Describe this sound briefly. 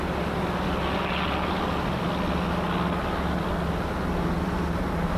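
A passing engine drones steadily.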